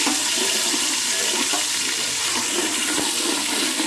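Green chilli, tomato and onion paste sizzling steadily in hot oil in an aluminium pot, stirred with a metal spatula, with a few faint crackles.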